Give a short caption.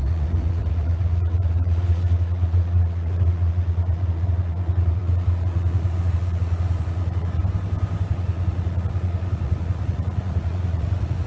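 Diesel locomotive idling beside the platform: a steady low engine drone.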